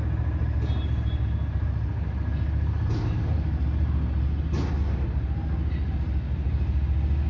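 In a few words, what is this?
engine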